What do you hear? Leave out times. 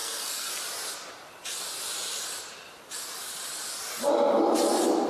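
Aerosol spray-paint can hissing in strokes of varying length, with short breaks between them, as letters are sprayed onto a tiled wall.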